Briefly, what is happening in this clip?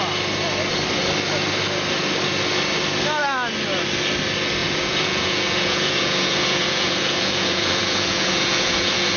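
Vehicle engine running at a steady, unchanging pitch, heard from on board while driving.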